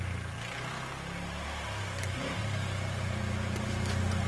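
ATV (quad) engine running off-road, easing off about a second in and then picking up again.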